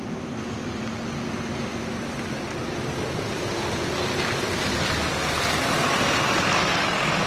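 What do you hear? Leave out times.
City buses driving past close by, their engines running with tyre noise on the wet, slushy road. The sound grows steadily louder as one bus passes and another comes up.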